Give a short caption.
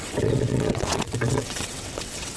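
Light rain pattering with many scattered drips.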